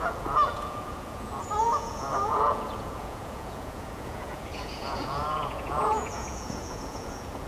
Maintenon, France - Cormorants and Canada goose
Some cormorants and Canada goose are living on this small island, in the middle of the pond. On the morning when the sun is timidly awakening, these birds make a lot of noise.
25 December, 09:10